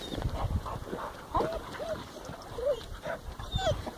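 Hunting hound whining in a string of short, pitch-bending yelps, with steps crunching on gravel and rock.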